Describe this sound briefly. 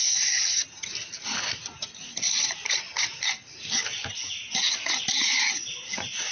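Irregular rubbing and scraping as turmeric paste is scraped and mixed in plastic cups, with a few louder rustling bursts, over a steady high chirring of crickets.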